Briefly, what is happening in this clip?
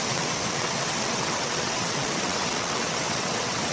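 Mountain stream rushing over boulders in rapids: a steady, loud rush of white water.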